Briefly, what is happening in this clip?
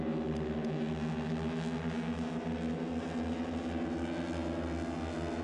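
Display airplane's engine droning steadily as it flies past with pyrotechnics burning.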